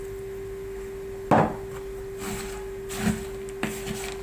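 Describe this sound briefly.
Hands rubbing and mixing a coarse ground walnut and almond filling with sugar and orange blossom water in a plastic bowl: soft scattered rustles and small clicks.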